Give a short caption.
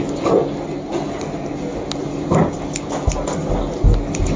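Paper letters and envelopes being handled and opened on a table: scattered light rustles and sharp snipping clicks.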